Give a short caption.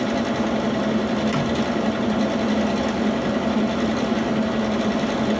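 Wire-feed MIG welder arc crackling in two bursts as sheet-metal inner structure is stitch-welded.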